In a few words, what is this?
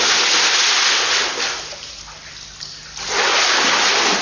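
swimming pool splash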